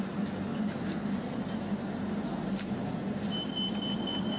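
Hyundai Rotem E32000 electric multiple unit running between stations: a steady rumble with a low hum. A thin, high, steady tone joins about three-quarters of the way in.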